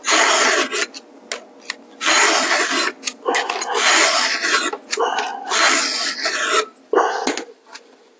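Stihl 2-in-1 chainsaw sharpener's files rasping across a chainsaw chain cutter in several long, even push strokes, sharpening the tooth. A sharp click near the end.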